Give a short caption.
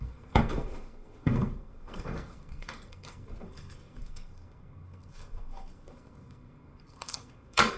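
Hands handling and opening cardboard trading-card boxes: a dozen or so scattered knocks, taps and cardboard scrapes, with quiet gaps between.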